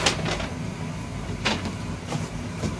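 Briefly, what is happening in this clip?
Hands handling parts in a foam packing insert, with several short, scattered soft knocks and rustles as pieces are moved about.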